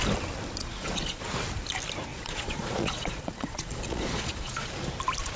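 Thick molasses-based bream attractant poured from a bottle onto the water surface: a scattered run of small drips and plops, a few louder ones near the end.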